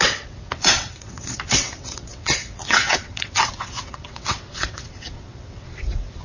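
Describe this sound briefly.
Sticky pink glitter slime being handled and stretched, with sharp crackles and pops as it pulls apart.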